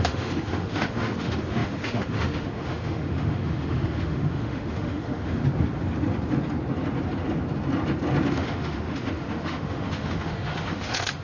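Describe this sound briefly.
Automatic car wash heard from inside the car: water spraying and wash brushes working over the windshield and body, a steady rumbling wash broken by frequent sharp knocks.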